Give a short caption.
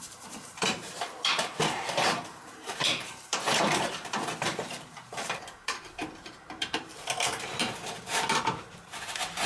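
Irregular metallic clinks, scrapes and rattles of hands working metal parts, armored cable and tools at a boiler's aquastat control while its line-voltage wires are connected.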